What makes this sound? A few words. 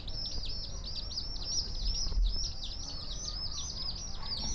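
chicks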